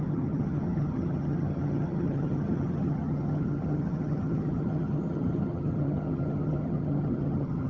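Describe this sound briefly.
Steady cabin noise of an airliner in flight, heard inside the cabin by the window: an even, deep wash of engine and airflow noise that does not change.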